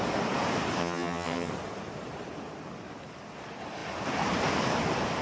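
Ocean surf washing onto a shore: a steady rush of breaking waves that eases off in the middle and builds again, then cuts off suddenly near the end.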